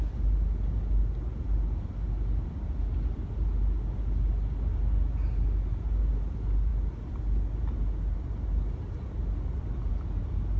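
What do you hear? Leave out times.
City intersection traffic, with cars and B2-class trams, heard as a steady low rumble.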